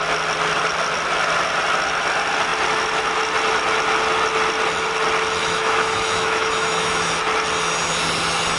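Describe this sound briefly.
Electric angle grinder with an abrasive disc running steadily at full speed, a constant whine over a dense hiss, as a twist drill bit is held against the disc to grind its point.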